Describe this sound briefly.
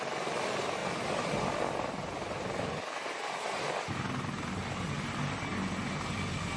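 A CH-53E Super Stallion heavy-lift helicopter hovering low, its three turbine engines and main rotor running loudly and steadily while it holds a vehicle on a sling load. The deep rotor beat comes and goes several times as the rotor wash shifts.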